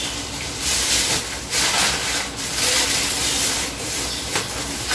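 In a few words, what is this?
boiling liquid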